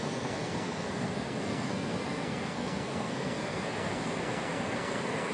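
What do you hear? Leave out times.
Niagara Falls: the steady, even rushing of a great volume of falling water.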